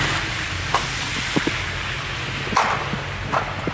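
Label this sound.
knocks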